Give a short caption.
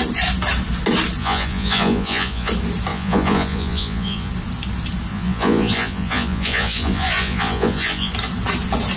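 Garlic sizzling as it fries in oil and butter in a wok. A metal ladle stirs it, with frequent clinks and scrapes against the pan.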